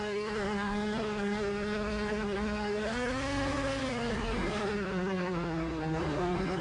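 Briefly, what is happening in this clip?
Brushless motors and propellers of a Vortex 250 Pro FPV racing quadcopter (Lumenier 2206 2350Kv motors) whining loudly, heard from the camera on board.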